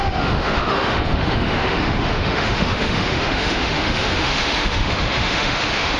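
Wind buffeting the microphone over the steady wash of sea surf.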